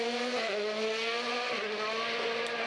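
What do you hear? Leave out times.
Rally cars' engines revving hard through the gears, the pitch climbing and dropping sharply with each shift and lift.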